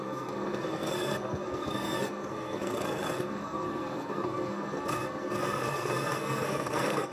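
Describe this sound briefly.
Hand-held turning chisel cutting and scraping wood spinning on a lathe: a continuous rasping, with the lathe's steady hum beneath. The rasping breaks off briefly several times.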